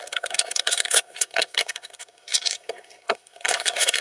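Loose wooden bed slats clattering and knocking against one another and the bed frame as they are handled and laid in place: a run of light, irregular clicks and knocks with a short lull a little past the middle.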